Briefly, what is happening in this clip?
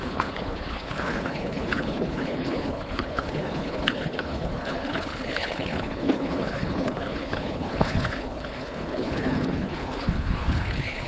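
Mountain bike with 26-inch plus tyres rolling over a dry dirt trail: a steady rush of tyre and wind noise on the microphone, with frequent small clicks and rattles from the bike jolting over bumps.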